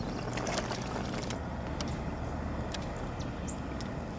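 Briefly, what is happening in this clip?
A fishing boat's motor humming steadily.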